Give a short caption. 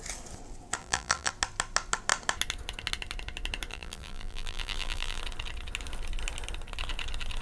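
Wooden craft stick stirring acrylic paint and pouring medium in a small cup, a fast, even run of small clicks and scrapes as the stick strikes the cup's sides.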